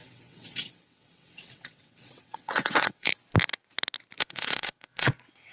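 Footsteps crunching and crackling through dry leaf litter and twigs: a quiet start, then a close run of crackles in the second half with two louder thumps.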